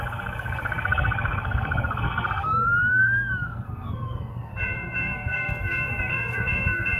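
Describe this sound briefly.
An emergency-vehicle siren wailing.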